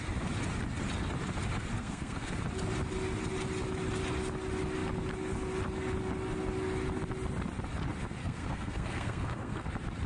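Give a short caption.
Sri Lanka Railways M8 diesel locomotive running at speed, heard from alongside its hood. The steady rush of engine, wheels on rail and wind is loud and dense.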